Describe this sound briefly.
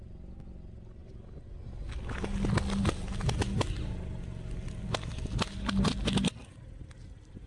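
Car tyre rolling slowly over asphalt, grit crackling under the tread as it squashes a soft rubber toy, with the car's engine running low underneath.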